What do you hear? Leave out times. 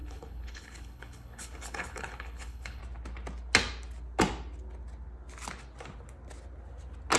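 Tarot cards being shuffled and handled: a faint rustle broken by about five short sharp clicks of the cards.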